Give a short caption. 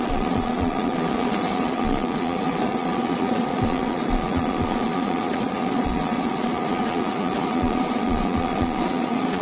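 Rotary screw air compressor running steadily under load: a constant drone with a steady whine over a hiss of air.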